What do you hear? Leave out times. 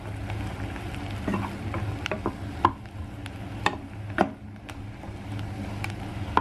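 Mushrooms frying with onions in olive oil and butter in a pan, stirred with a utensil.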